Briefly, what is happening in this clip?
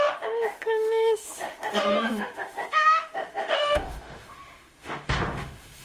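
Chickens clucking and calling over and over.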